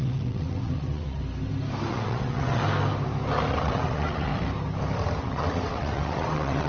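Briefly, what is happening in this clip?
Lamborghini Huracán Performante's 5.2-litre naturally aspirated V10 running at a low, steady idle as the car creeps slowly across a showroom floor.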